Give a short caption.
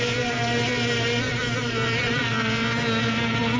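Racing outboard hydroplane engines running flat out, a steady engine whine whose pitch drifts slowly up and down.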